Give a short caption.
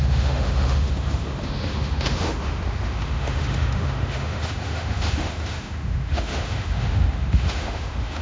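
Low rumble of wind buffeting the microphone over water washing and lapping around a small boat on a lake, with a few brief splashes.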